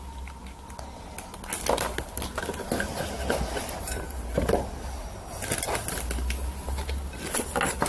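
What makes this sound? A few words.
plastic wrapper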